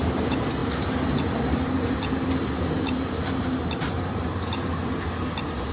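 Electric light-rail tram running slowly past, with a steady low rumble and a motor hum.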